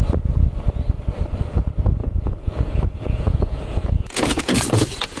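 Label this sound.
car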